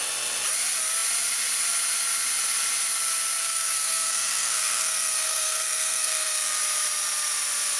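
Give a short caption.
Makita cordless drill running as its bit drills a hole through the wall of an aluminum rifle magazine.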